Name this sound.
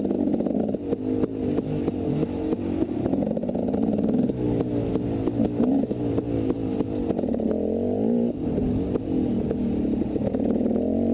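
dirt bike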